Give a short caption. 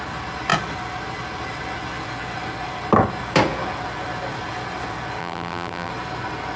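Three sharp knocks over a steady background hum.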